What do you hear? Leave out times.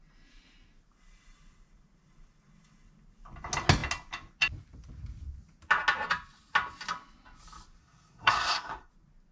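Hand tools clicking and clanking on a metal slip-on exhaust and its bolt-on cover as the bolts are fitted and tightened, with ratchet-like clicks. The sounds come in irregular bursts.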